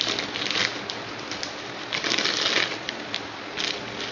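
Plastic wrapper crinkling and rustling in the hands as it is unwrapped, with irregular small crackles throughout.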